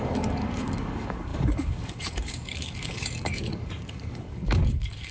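Getting into a car: keys jangling and small handling clicks, a thump about one and a half seconds in, then a heavy thump about four and a half seconds in as the car door shuts.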